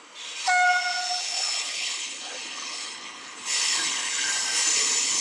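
FS E.652 electric locomotives coming into the station: one steady horn blast starts about half a second in and lasts under two seconds. From about three and a half seconds in, loud wheel-on-rail noise with a high squeal builds and carries on.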